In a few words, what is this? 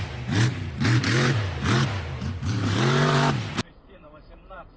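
buggy engine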